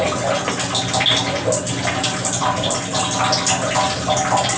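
Fish curry simmering in a pan on a gas stove, bubbling steadily with many small pops and a few light clicks.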